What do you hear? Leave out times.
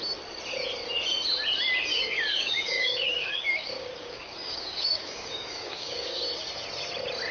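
Forest ambience: a steady high-pitched insect drone under many small birds chirping and twittering in short bursts.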